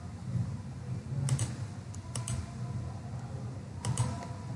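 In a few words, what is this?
clicks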